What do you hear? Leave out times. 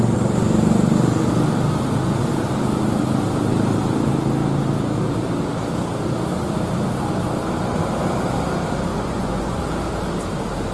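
Steady road traffic noise with vehicle engines passing.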